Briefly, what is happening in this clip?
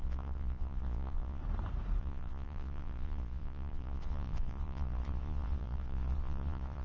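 Wind buffeting the camera microphone.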